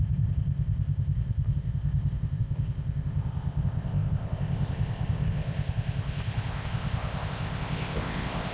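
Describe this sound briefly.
Polaris RZR side-by-side's twin-cylinder engine idling steadily with a fast low pulse.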